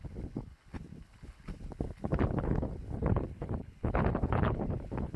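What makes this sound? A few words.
wind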